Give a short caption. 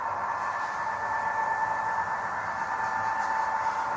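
Model diesel locomotives running on a layout: a steady, even hum with a few fixed tones that holds without change.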